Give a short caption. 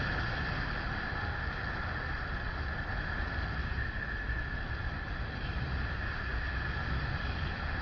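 Steady rush of airflow over the microphone of a camera on a paraglider in flight, with a steady high whistle over it.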